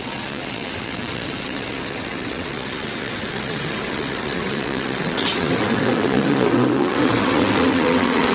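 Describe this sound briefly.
Hino RK8 bus's diesel engine pulling away, its pitch rising and falling as it accelerates through the gears.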